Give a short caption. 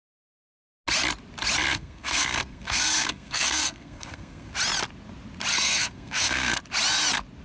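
A power drill-driver driving wood screws into pine boards.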